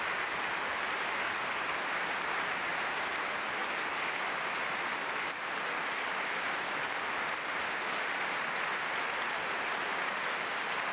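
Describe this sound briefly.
Concert audience applauding: dense, steady clapping that holds at an even level.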